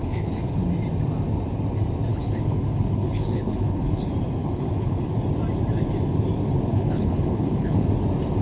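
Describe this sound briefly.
Steady road noise heard inside a moving car at expressway speed: a low rumble of tyres and engine.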